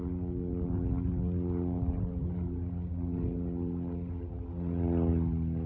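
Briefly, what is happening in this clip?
Propeller airplane engine droning as the plane flies past overhead.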